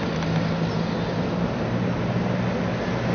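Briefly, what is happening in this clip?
A long freight train of tank cars and container wagons rolling past on an elevated viaduct.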